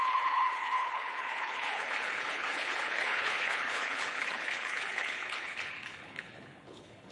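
Audience applauding at the end of a dance performance. A single long high note carries over the first couple of seconds, and the applause dies away near the end.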